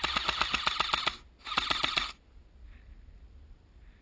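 Airsoft M4 electric rifle (AEG) firing two full-auto bursts, the first about a second long and the second about half as long, each a fast, even string of shots.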